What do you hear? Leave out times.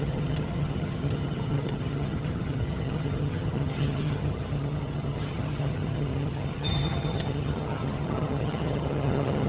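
Tokyo Metro 2000 series subway train running through a tunnel, a steady rumble of wheels on rail.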